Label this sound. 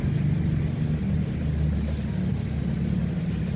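tractor engine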